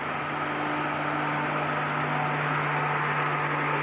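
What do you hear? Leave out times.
Passenger express coaches rolling slowly past as the train pulls out of the station: a steady running and wheel noise under a low hum.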